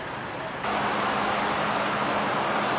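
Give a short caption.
Steady road-traffic and vehicle engine noise.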